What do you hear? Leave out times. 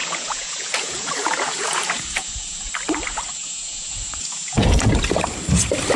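Plastic fishing kayak hull bumping and scraping against fallen logs blocking the river.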